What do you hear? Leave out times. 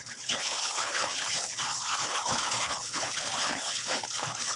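Clear plastic bag and plastic courier pouch crinkling and rustling as hands unwrap a parcel, a dense crackle of many small crunches.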